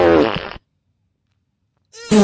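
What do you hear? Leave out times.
Fart sounds, in three bursts.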